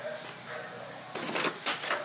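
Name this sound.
paper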